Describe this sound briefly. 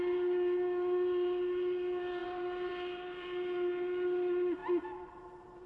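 Norfolk & Western steam locomotive whistle blowing one long blast.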